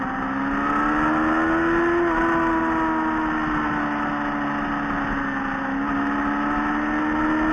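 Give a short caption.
Motorcycle engine running at road speed as heard from on board.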